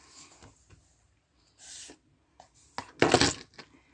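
Soft handling sounds of hands working cotton yarn with a metal crochet hook: a few short rustles, the loudest about three seconds in.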